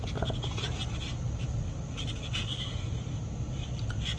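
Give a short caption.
Marker tip scratching over cardstock in short, repeated colouring strokes, over a faint low steady hum.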